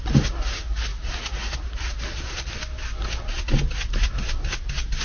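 Bristle paintbrush scrubbing gilding wax onto the corner of an old pine wooden base, in quick repeated strokes, several a second.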